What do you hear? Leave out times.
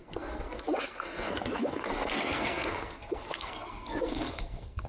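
Irregular splashing and sloshing of stream water as a small hooked brown trout is brought in.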